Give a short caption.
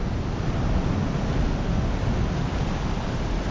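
Sea surf washing against rocks as a steady hiss, with wind noise on the microphone.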